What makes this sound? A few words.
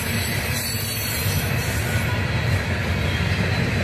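freight train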